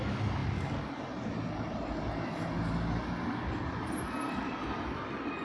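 City street traffic: steady road noise with a motor vehicle's low engine hum, which eases off a little past halfway.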